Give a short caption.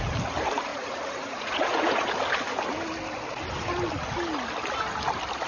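Shallow river running over stones and gravel: a steady rush and trickle of water.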